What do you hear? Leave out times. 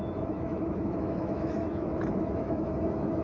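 Steady rumble and hum of nearby vehicle engines, growing slightly louder.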